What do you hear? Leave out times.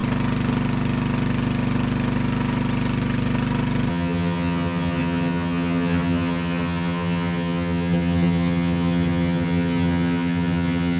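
A small engine runs steadily at constant speed, most likely the motor pump forcing drilling water through the hose into the hand-turned borehole drill pipe. A few faint clinks sound over the hum.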